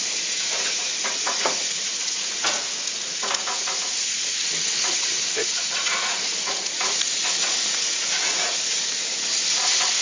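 Pork neck steaks sizzling as they sear on the hot cast grate of a gas grill run on full, at about 300 °C. Irregular clicks and scrapes of metal tongs on the grate as the steaks are turned.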